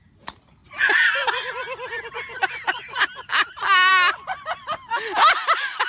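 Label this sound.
golf club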